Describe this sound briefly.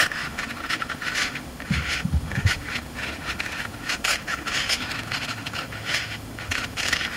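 Tip of a paint-loaded cedar twig scratching across watercolour paper in many short, irregular strokes.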